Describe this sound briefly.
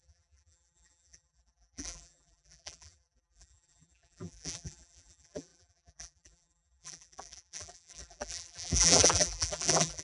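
Rustling and clattering of a collapsible mesh fish trap being shaken out, its catch of fish and shrimp dropping into a foam box in irregular bursts.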